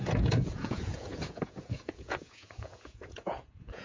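Handling noise as a smartphone is unplugged from its charging cables and taken out of a dashboard holder: a couple of loud knocks in the first second, then scattered small clicks and rustles.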